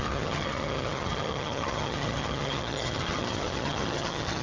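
Street traffic going by: a steady road noise with a low engine rumble from a heavy vehicle that swells near the end. A single sharp click sounds about three seconds in.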